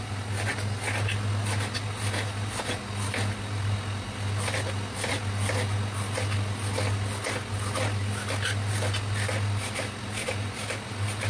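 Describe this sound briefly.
Knife slicing bitter gourd on a plastic cutting board: a quick, irregular run of clicks as the blade goes through and strikes the board. A steady low hum runs underneath.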